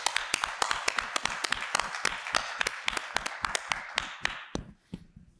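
Applause: many people clapping, with sharp, louder claps close to the microphone. It dies away about four and a half seconds in.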